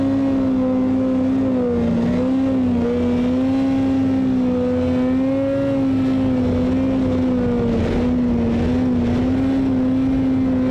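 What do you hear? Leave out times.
Ski-Doo XP 800 two-stroke snowmobile engine held at high revs while the sled ploughs through deep powder. Its pitch stays mostly steady, with short dips and wobbles as the throttle is eased and reapplied.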